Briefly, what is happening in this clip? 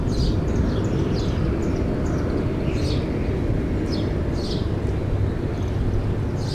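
Outdoor ambience.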